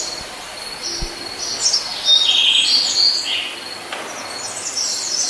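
Outdoor summer ambience: birds chirping over a steady high insect drone.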